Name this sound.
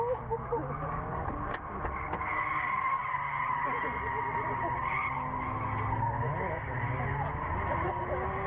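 car drifting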